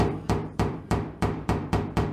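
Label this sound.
hammer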